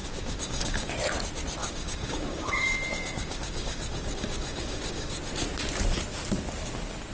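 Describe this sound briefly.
An eraser rubbing and scratching on drawing paper as pencil shading is rubbed out, in quick back-and-forth strokes.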